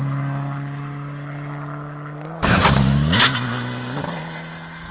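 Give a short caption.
Rally car engine at high revs going by.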